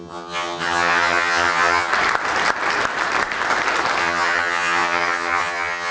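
A piano chord dying away, then audience applause breaking out about half a second in, a dense, steady clapping that holds until the end.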